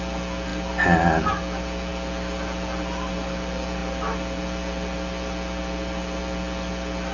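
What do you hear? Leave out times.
Steady electrical mains hum, one unchanging low tone with a row of overtones.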